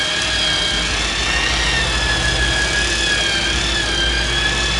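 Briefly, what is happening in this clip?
Sportfishing boat's engines running under way.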